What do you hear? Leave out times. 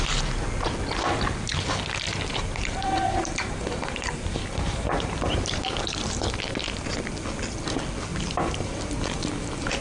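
A man eating rice by hand, close to the microphone.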